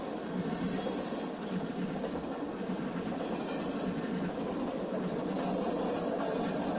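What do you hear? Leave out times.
Oil tank cars of a long freight train rolling past close by.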